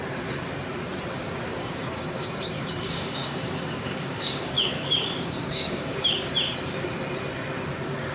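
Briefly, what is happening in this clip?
Black drongo calling in repeated phrases: a fast, high trill of ticking notes, sharp clicks, and a few short, lower paired notes.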